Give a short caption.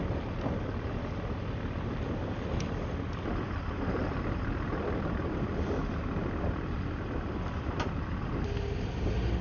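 Large rough-terrain forklift's engine running steadily as it lifts and carries airdrop cargo bundles.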